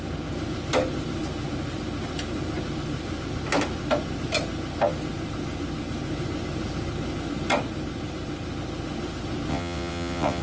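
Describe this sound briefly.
Scattered sharp metallic clicks and knocks at irregular intervals from hand tools working on the header of a Kubota DC70 combine harvester. They sound over a steady engine hum.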